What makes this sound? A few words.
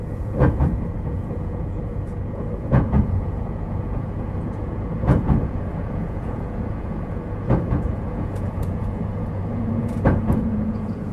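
train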